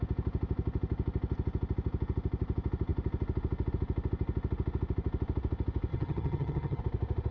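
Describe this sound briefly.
An engine idling steadily, a low, even pulsing hum that holds the same pitch throughout.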